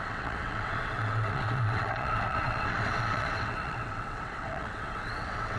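Wind rushing over an action camera's microphone in flight under a tandem paraglider, a low rumble that swells and eases.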